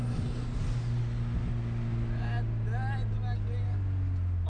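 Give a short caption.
Turbocharged Volkswagen Golf engine heard from inside the cabin while it is driven hard.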